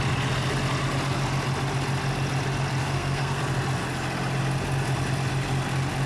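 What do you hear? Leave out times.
Mini excavator's small diesel engine running steadily while the machine crawls and digs.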